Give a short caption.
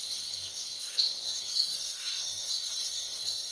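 Tropical night insect chorus.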